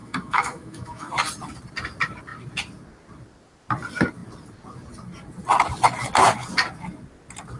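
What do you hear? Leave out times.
Scattered light clicks and taps of someone working at a computer, such as mouse clicks and the handling of a USB flash drive.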